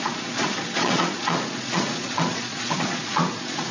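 Food sizzling in a frying pan on a gas burner while a utensil stirs it, the strokes scraping the pan about twice a second.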